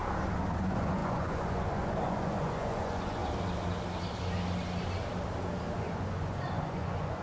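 Steady low background hum with a few faint, brief high chirps.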